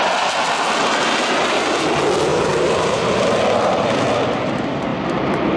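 Jet engines of four F/A-18 Hornets flying over in close formation, a loud continuous rush of jet noise. Its whooshing tone slides down, rises and falls again as the formation passes and pulls away, and the sound grows duller near the end.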